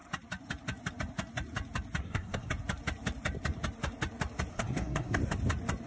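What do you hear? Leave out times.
The horizontal two-cylinder engine of an International Harvester Titan 10-20 vintage tractor runs under load as it pulls a plough, making a steady, even rhythm of exhaust beats.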